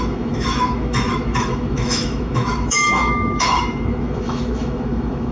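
Kitchen utensil working in a bowl in short strokes about two a second, then two sharp clinks against the bowl that ring briefly. Near the end a steady sizzling hiss starts as food goes into the hot pan on the stove.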